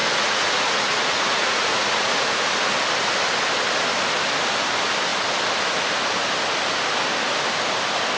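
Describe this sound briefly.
Floodwater pouring over a riverbank in a steady rush of whitewater.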